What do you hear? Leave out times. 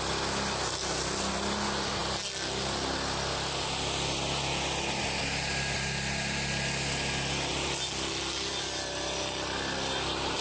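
Homemade stump grinder at work: a Honda GX390 single-cylinder four-stroke engine running steadily under load, driving a Leonardi M1 Blueshark cutter wheel that grinds into a hardwood stump and throws wood chips.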